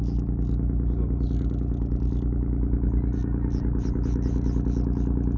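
Boat engine running steadily at idle, then stopping abruptly near the end. Short high-pitched rasping bursts sound over it several times.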